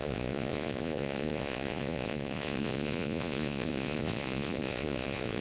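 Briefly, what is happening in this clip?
Miniature railway train running along its track, heard from aboard a carriage: a steady rumble of wheels on rail with frequent small knocks and rattles.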